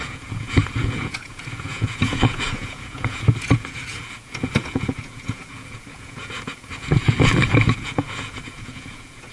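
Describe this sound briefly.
Irregular knocks, taps and thumps of someone moving about and handling gear in a small jon boat.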